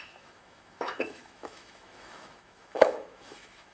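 Wooden rolling pin working dough on a floured wooden counter: a few sharp knocks and clinks of hard kitchen objects, the loudest about three seconds in.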